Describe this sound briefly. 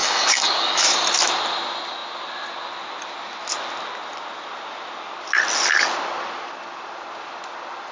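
A trail camera's plastic case and nylon strap being handled as the camera is strapped to a tree trunk: scattered clicks and scrapes.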